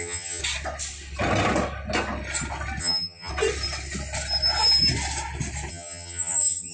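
L&T-Komatsu hydraulic excavator working: its diesel engine runs steadily under load while the bucket digs into soil, with a loud crunching scrape about one and a half seconds in and scattered knocks of earth and stones. A louder rumble comes near the end.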